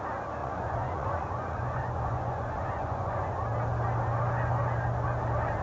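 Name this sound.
goose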